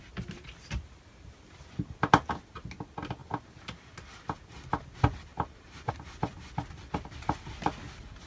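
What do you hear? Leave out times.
Hand screwdriver undoing small screws from a caravan window blind's plastic corner fittings: irregular light clicks, taps and scrapes of the tool and plastic parts, with a few louder knocks.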